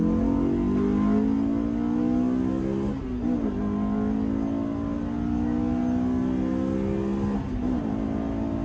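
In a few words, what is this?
car engine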